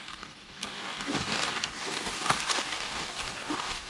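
Rustling and crackling of dense palmetto scrub and brush as a person pushes through it on foot, with a few sharp snaps of twigs or fronds. It gets louder about a second in.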